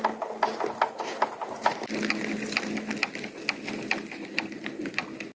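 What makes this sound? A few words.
rain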